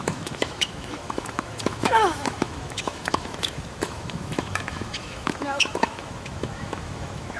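Tennis rally on an outdoor hard court: a run of sharp knocks from racket strikes and ball bounces, with footsteps on the court.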